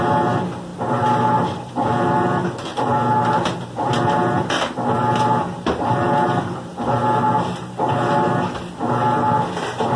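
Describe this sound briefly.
Washing machine agitating, heard faintly.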